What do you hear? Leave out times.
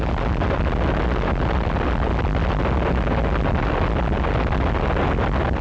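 Harsh noise wall: a thick, unchanging sheet of distorted static with a deep rumble underneath and a muffled top, steady in level, with no rhythm or pitch.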